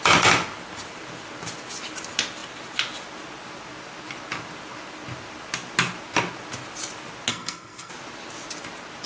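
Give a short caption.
Keycaps being pushed down onto the switches of a mechanical keyboard: scattered sharp clicks and taps at irregular intervals.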